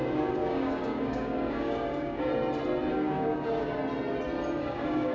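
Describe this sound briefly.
Change ringing on York Minster's heavy ring of twelve church bells, cast in 1925, with a tenor of about 59 cwt, heard from the ringing chamber beneath them. A continuous stream of overlapping deep, boomy bell strikes.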